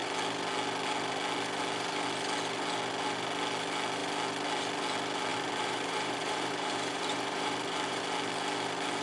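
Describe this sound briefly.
16mm film projector running steadily: a rapid, even mechanical clatter of the film drive over the steady hum of its motor.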